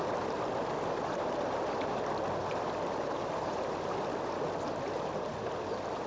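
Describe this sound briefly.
Steady rush of a shallow river running over a stony riffle, with a few brief louder noises now and then.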